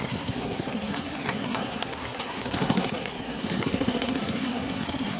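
A small engine idling steadily with a fast, even pulsing, growing a little louder about two and a half seconds in.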